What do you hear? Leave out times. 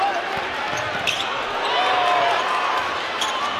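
Basketball being dribbled on a hardwood gym court, its bounces sounding over the steady chatter and shouts of a crowd in the gym.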